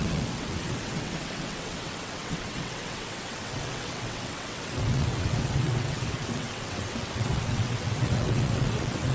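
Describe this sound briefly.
Steady heavy rain hissing, with thunder rolling in three long, low rumbles that swell and fade.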